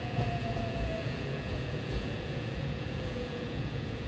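Yokohama Municipal Subway 3000R-series train heard from inside the car as it brakes into a station: a steady running rumble with a traction-motor whine falling in pitch as the train slows.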